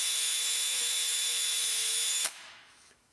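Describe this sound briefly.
Bandsaw running and cutting a wooden part.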